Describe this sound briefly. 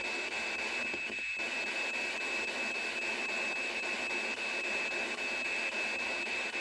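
P-SB11-ANC ghost box's sweeping radio static playing through an external speaker: a steady hiss with a constant high-pitched buzz on top. The buzz goes with the box's temperature gauge going off.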